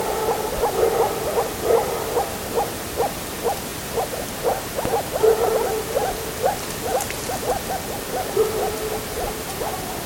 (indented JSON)
{
  "title": "Solec nad Wisłą, Polska - Early spring night on the small lake",
  "date": "2016-04-03 23:50:00",
  "description": "Raw sounds of nature.",
  "latitude": "51.07",
  "longitude": "21.76",
  "altitude": "129",
  "timezone": "Europe/Warsaw"
}